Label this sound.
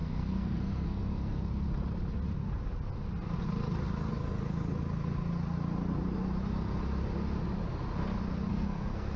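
go-kart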